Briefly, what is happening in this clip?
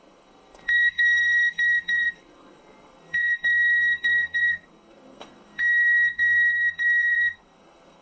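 Breadboard buzzer wired to a Raspberry Pi, keyed by a Python program to send "HELLO WORLD" in Morse code. It sounds one steady high-pitched tone, cut into short and long beeps that are grouped letter by letter.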